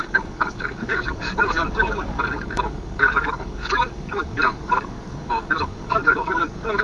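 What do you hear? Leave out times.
Low, steady road and engine rumble inside a car cabin during slow driving in traffic, with a voice-like sound running over it throughout.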